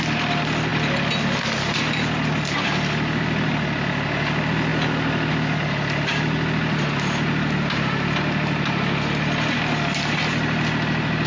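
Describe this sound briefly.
Solis 26 compact tractor's diesel engine running under load as its front loader presses up against a split oak limb, with many sharp cracks and creaks from the straining wood.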